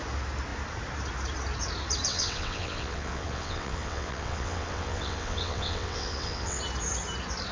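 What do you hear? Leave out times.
Small birds chirping and trilling in short rapid bursts several times, over a steady low background rumble.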